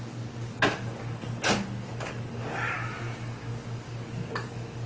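A nylon-string classical guitar knocks twice, sharply, against its wall hook and the wall as it is hung up, the two knocks about a second apart. Softer shuffling and a small click follow, over a steady low hum.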